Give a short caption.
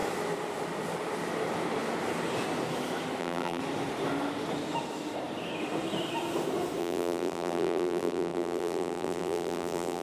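Keihan 2400 series electric commuter train moving along a station platform: a steady running noise of wheels on the rails.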